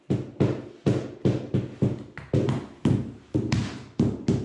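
Rubber mallet tapping wooden herringbone floor planks down into the trowelled adhesive: a steady run of dull knocks, about three a second.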